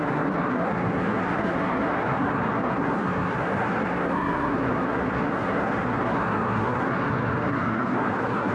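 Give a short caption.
Steady road traffic noise from cars passing on a road.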